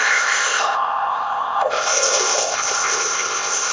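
RC excavator's electric motors whining as the machine slews its boom round and raises a loaded bucket. The whine changes pitch several times, jumping in steps and gliding up and down as different motions start and stop.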